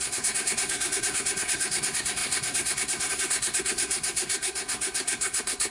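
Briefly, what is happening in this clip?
Air-driven pump of a Compac A5816-C air-hydraulic bus jack running with a rapid, even pulsing. Its three-stage ram is extending under the weight of a bus.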